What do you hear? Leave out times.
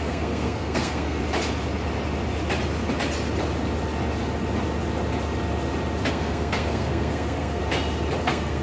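Passenger coaches of a Vietnam Railways express train rolling slowly into the station. There is a steady rumble of wheels on rail, with irregular sharp clicks as the wheels cross rail joints and points, and a faint steady whine.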